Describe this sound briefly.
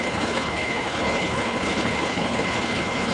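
Svetruck heavy forklift's diesel engine running steadily under load, with a steady high whine on top, while the forks are lifted up the mast.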